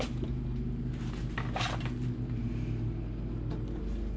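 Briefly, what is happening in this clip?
Small electric air compressor running steadily while it inflates a freshly patched bicycle inner tube.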